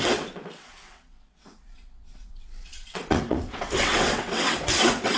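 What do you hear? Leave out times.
Metal hand plane shaving the face of an oak window-frame piece to take off the pencil marks.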